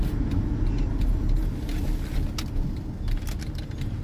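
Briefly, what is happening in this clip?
Inside a moving car: steady low rumble of engine and road noise.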